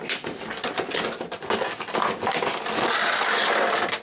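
A cardboard window box being opened and its clear plastic blister tray pulled out, with crinkling plastic and sharp clicks and scrapes. A longer stretch of crackling and scraping comes about three seconds in, as the tray slides free.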